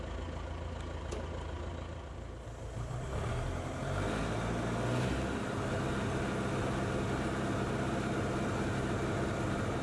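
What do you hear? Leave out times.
Forklift engine running steadily at low speed.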